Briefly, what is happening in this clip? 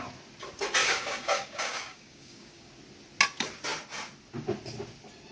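A metal spoon clinking and scraping against soup bowls and a metal tray in short, irregular bursts as toppings are spooned onto the bowls.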